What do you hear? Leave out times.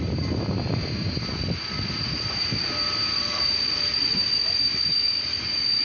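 Union Pacific 844, a 4-8-4 steam locomotive, rolling past close by.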